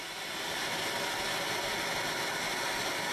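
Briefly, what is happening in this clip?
MAP-Pro gas torch burning with a steady hiss, its flame held on an asphalt roofing shingle.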